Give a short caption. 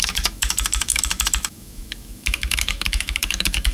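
Fast typing on a Zifriend T62 60% plastic mechanical keyboard: first on its clicky blue switches.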